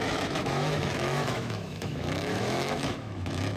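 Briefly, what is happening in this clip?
Chevrolet Silverado pickup's engine revving hard during a burnout and donuts, its pitch climbing and dropping again and again, with the rear tyres spinning and screeching on the pavement.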